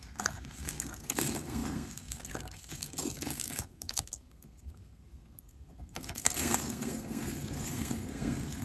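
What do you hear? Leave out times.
Dry, brittle soap chips crunching and rustling as hands crush and rake through a pile of them.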